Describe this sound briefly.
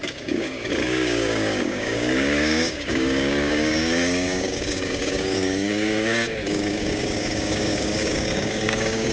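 Small single-cylinder motorcycle engine accelerating through the gears.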